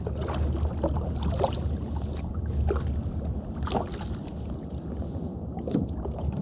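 Double-bladed kayak paddle dipping into calm water on alternate sides, a light splash and drip with each stroke every second or two.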